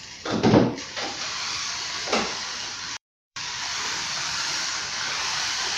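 Toy electric train running around its track: a steady, even whirring hiss from its small motor and wheels on the rails, a little louder near the end. There is a thump about half a second in, and the sound drops out briefly twice.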